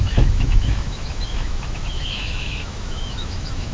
Nesbister böd, Whiteness, Shetland, UK - Listening from the stone steps of the böd
This is the evening quiet outside the böd, as documented by the little on board microphones on the EDIROL R-09. The situation was very nice, some terns circling above, the heavy wooden doors of the böd gently thudding when stirred by the wind, some tiny insects browsing the rotting seaweed strewn around the bay, the sound of my steps receding into the long, pebbly curve of the beach, and distant baas from sheep and cries from geese occasionally entering into the mix. I loved the peace at Whiteness.